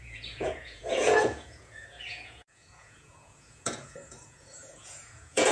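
A wooden spatula stirring cooked varagu rice in an aluminium pressure cooker pot: soft, faint stirring sounds, then a short loud scrape of the spatula in the pot near the end.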